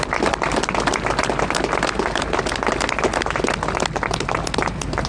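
Small crowd of spectators applauding, many hands clapping irregularly, thinning and fading toward the end.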